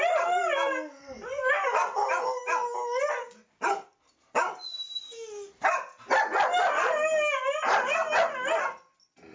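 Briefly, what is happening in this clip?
Several dogs howling together in an overlapping chorus, a husky-type dog among them.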